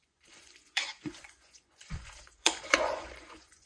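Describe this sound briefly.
Metal serving spoon stirring a thick mix of ground beef, bacon, cheese and tomatoes in a slow cooker's stoneware crock.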